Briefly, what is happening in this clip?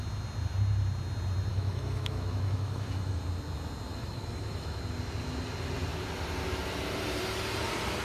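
Vehicle noise: a steady low engine rumble.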